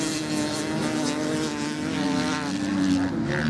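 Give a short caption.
Dirt bike engines running hard as the bikes race on sand, the pitch rising and falling as the riders open and close the throttle.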